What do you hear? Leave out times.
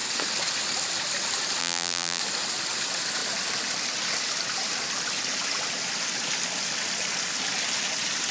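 Water running steadily into a garden koi pond, an even trickling rush with no break.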